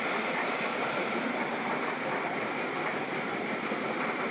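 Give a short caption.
Running noise inside a restored PCC streetcar under way, with wheels on rails and the car's motors.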